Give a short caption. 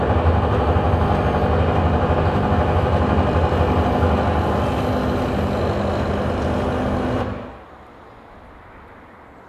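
Loud, steady, low mechanical rumble with a drone running through it, like a heavy engine.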